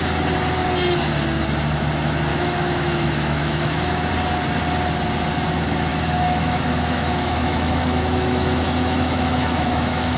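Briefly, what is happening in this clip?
Caterpillar E120B excavator's diesel engine running steadily as the machine works its boom and bucket.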